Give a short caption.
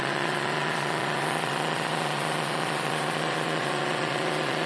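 Barn misting cooling system running.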